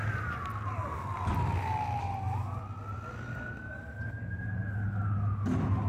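Emergency-vehicle siren wailing in long, slow sweeps: its pitch falls, rises, then falls again, over a steady low hum. A single sharp click about five seconds in.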